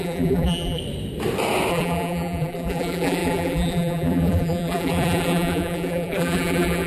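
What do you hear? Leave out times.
Squash rally: a squash ball hit back and forth by rackets and thudding off the court walls.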